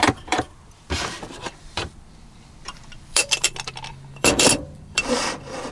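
Kitchenware handled in a small cabinet and at a sink: a cabinet door opens and a metal moka pot is taken out and handled, giving a series of sharp clinks and knocks, the loudest about three and a half and four and a half seconds in.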